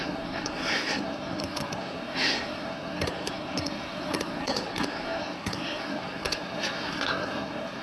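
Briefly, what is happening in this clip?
Computer keyboard being typed on: scattered, irregular key clicks, over a faint steady hum.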